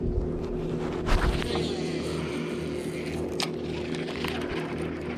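Boat motor running steadily, a low hum with several tones held at one pitch, with a few sharp clicks about one and a half seconds in and again past three and a half seconds.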